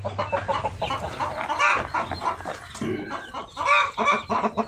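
Sussex hen clucking among newly hatched chicks peeping, with many short calls overlapping.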